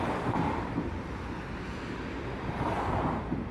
Freiham Bf., München, Deutschland - morning traffic Bodenseestrasse
Dense morning traffic in the Wild-West-Munich
Bayern, Deutschland